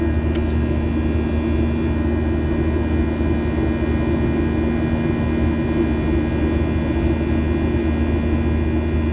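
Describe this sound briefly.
Jet airliner cabin noise from inside the plane in flight: a steady low rumble of engines and airflow, with a few steady whining tones over it.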